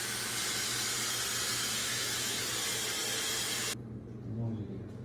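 Dyson Supersonic hair dryer blowing steadily at high speed while drying hair, switched off suddenly about three and a half seconds in.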